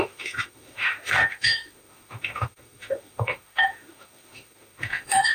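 A metal fork clinking and tapping against a ceramic bowl while it moves bread slices around in egg batter: a string of short, irregular taps, some ringing briefly, with the sharpest clinks about a second in and again about five seconds in.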